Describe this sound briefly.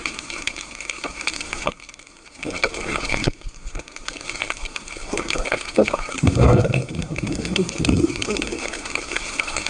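Underwater sea ambience heard through a submerged camera: a dense, steady crackle of fine clicks.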